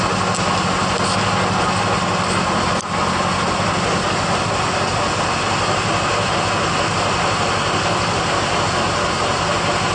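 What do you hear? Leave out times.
International Loadstar 1700 fire truck's engine idling steadily.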